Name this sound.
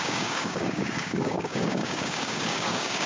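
skiing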